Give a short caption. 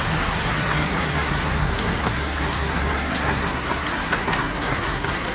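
Hail coming down hard: a steady dense hiss of falling hailstones with scattered sharp ticks of stones striking hard surfaces.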